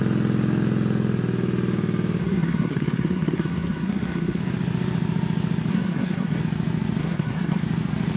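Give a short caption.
Motorcycle engine starting through aftermarket BEF Futura slip-on exhaust cans.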